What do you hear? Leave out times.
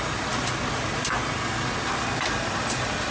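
Metal spatula clinking against a large steel teppan griddle: several sharp clicks.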